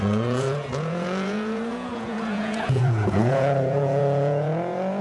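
Rally car engine running at high revs under hard acceleration, its pitch climbing, dropping sharply about three seconds in, then climbing again.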